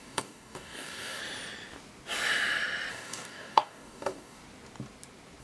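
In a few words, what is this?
breathing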